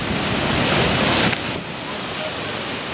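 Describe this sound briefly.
Wind buffeting the microphone over ocean waves and surf.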